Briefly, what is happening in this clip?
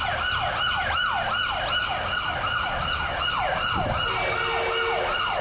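Fire appliance sirens.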